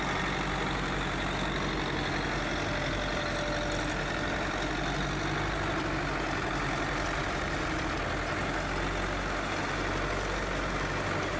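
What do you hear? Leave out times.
Tractor engines running steadily.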